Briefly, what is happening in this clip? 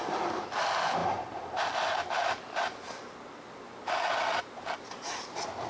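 A bath bomb bar and the wooden cutting board it sits on scraping and rubbing, in about four short scrapes, as the bar is slid off the board into a tub of water.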